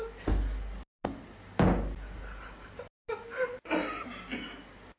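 Three loud whacks, the first right at the start, the next about a second later and the last about a second after that, as a brown hand-held object is brought down on a bent-over man's head and back. Laughter and shouts come between and after the blows.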